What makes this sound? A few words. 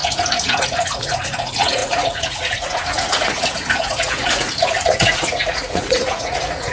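dripping water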